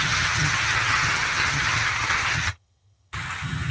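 Audience applauding with steady clapping. It breaks off into dead silence for about half a second a little before the three-second mark, then resumes more faintly.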